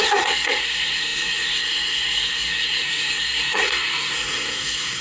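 Old black-and-white TV set running with a steady electric buzz from its sound, which the repairer suspects comes from a bad ground or a failing capacitor. A quick flurry of clicks near the start and one more click a little before the end come from the set's front-panel knobs being worked; the knob has a bad contact.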